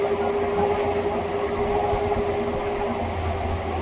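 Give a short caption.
Compact excavator's diesel engine running under load.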